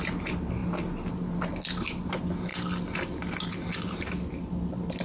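A person chewing and biting pizza: irregular wet clicks and small crunches from the mouth. A steady low hum runs underneath.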